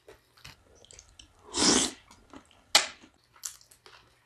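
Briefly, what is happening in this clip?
A person eating with her fingers close to the microphone.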